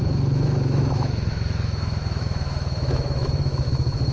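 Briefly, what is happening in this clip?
Motorcycle engine running steadily at low speed along a rough dirt track, its pulsing hum easing briefly a few times.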